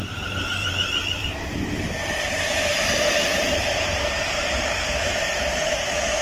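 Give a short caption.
Class 350 Desiro electric multiple unit accelerating away and passing close, its electric traction whining in steady tones over the low rumble of the wheels on the rails.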